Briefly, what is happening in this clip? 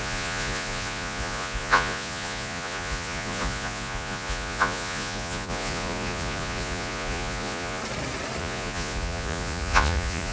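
Cabbage, zucchini and onion sizzling as they are stir-fried in a nonstick frying pan.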